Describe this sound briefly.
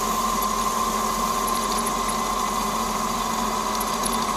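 Small metal lathe running with a steady motor whine while a graphite bar is faced and drilled.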